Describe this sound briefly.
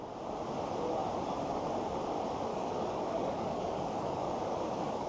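Mountain stream water rushing over rocks, a steady noise without a break.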